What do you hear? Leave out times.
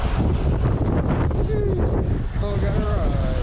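Water rushing steadily down an open water-slide flume, a dense continuous hiss.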